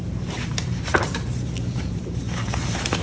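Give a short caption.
A hardcover book and its paper and cardboard packaging being handled.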